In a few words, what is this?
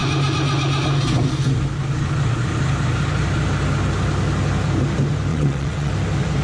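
diesel engine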